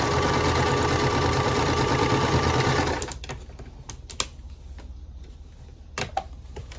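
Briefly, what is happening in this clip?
Singer Start domestic sewing machine stitching a seam.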